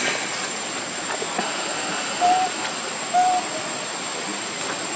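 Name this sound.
animal calls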